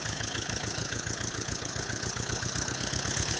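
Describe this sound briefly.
Ursus C-330 tractor's two-cylinder diesel engine running under way, a rapid, even train of firing pulses.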